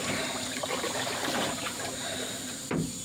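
Water trickling steadily, with two sharp thumps about half a second apart near the end as a wet bag of fish is hoisted on a hanging scale.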